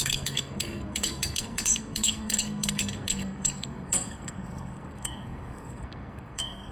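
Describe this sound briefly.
Metal spoon clinking against a ribbed glass bowl and a small ceramic cup while a soy and oyster sauce mixture is made.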